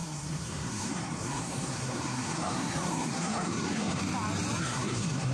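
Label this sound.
dirt bike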